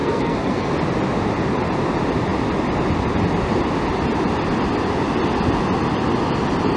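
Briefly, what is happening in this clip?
Steady roar of ocean surf, heavy waves breaking on the shore below a cliff, heard as one even rushing noise that does not let up.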